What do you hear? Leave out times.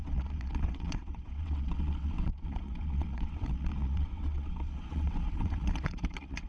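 Mountain bike riding fast over a rough dirt forest trail, heard through a bike-mounted action camera: a loud, steady deep rumble of wind buffeting and vibration, with scattered sharp knocks and rattles as the bike hits bumps.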